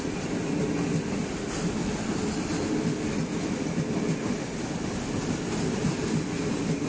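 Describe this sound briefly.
Passenger carriages rolling past along a station platform.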